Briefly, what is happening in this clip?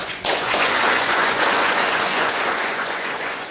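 Audience applause: a few scattered claps.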